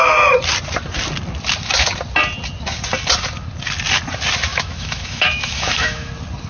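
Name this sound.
rooster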